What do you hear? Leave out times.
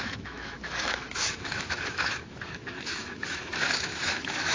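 RC rock crawler climbing over sandstone: its electric drive runs as a steady low hum under a busy stream of small clicks, scrapes and crunches from its tyres on rock and dry grass.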